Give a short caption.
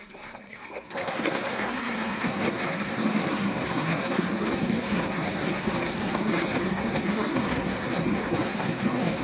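Newport Vessels 36 lb thrust electric trolling motor spinning up in a water-filled barrel.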